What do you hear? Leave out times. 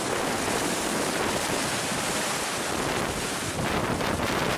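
Storm-surge waves crashing over a sea wall and surging across a flooded seafront road, under gale-force wind buffeting the microphone.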